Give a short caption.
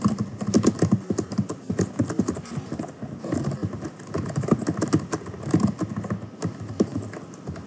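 Typing on a computer keyboard.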